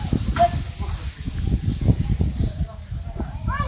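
Uneven low rumble of wind buffeting the phone's microphone outdoors, with faint voices in the background. Near the end comes a brief call that swoops up and down in pitch.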